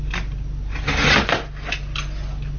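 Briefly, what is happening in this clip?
A cardboard shipping box being cut open and handled: a blade slitting the packing tape.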